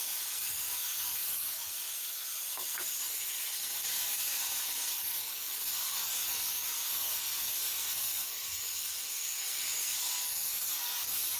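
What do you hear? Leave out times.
Electric angle grinder with a sanding disc running against the edges of a cut PVC pipe piece, smoothing them.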